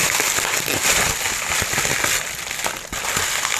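Plastic bubble wrap crumpled and handled by hand: a dense crinkling full of small crackles, starting suddenly and dropping away just before the end.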